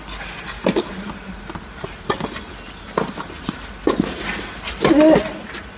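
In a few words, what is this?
tennis ball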